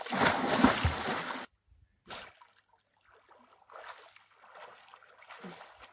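A swimmer plunging into lake water with a loud splash lasting about a second and a half, then a short splash and softer, irregular splashing from swimming strokes.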